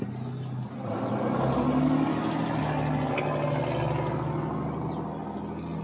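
A motor vehicle engine running steadily, getting louder about a second in and then holding.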